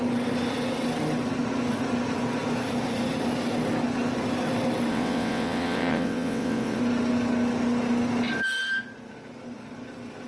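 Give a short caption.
Wood lathe running while a turning chisel cuts a wooden spindle: a steady hum under the hiss of the cut.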